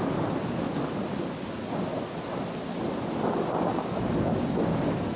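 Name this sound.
thunderstorm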